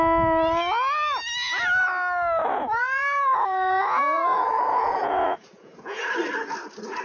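Cat meowing loudly in three long, drawn-out calls, the first rising in pitch. After a short break comes a noisy scuffle as two cats wrestle.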